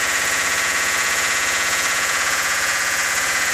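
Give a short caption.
Lister stationary diesel generator set running steadily at constant speed, an even, loud pulsing beat with vibration.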